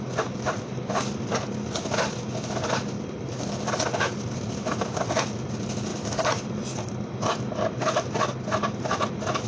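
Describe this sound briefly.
Kitchen knife cutting raw chicken breast into small pieces on a plastic cutting board: a quick, uneven run of taps as the blade strikes the board, over a steady low hum.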